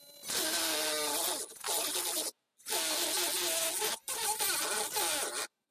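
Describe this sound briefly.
Small cordless rotary tool spinning a mini circular saw disc as it cuts a groove into PVC pipe: a high motor whine with a rasping hiss, its pitch wavering as the blade bites, broken by abrupt short gaps several times.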